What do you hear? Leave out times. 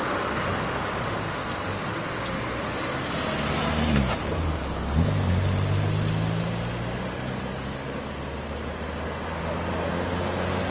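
Cars and 4x4s driving past one after another on a wet road: engine notes and tyre hiss.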